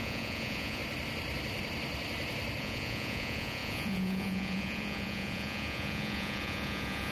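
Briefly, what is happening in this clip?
Tow truck's engine running steadily while a car is loaded onto it, with whining tones from the loading gear that step and wobble in pitch.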